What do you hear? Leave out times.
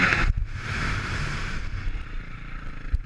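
Motocross bike engine ridden flat out, its pitch climbing through the gears again and again, with heavy wind noise.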